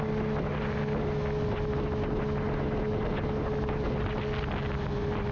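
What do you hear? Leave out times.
Motorcycle engine running at a steady cruise.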